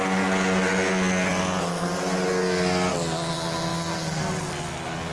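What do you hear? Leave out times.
Engines of several CG-class racing motorcycles running hard.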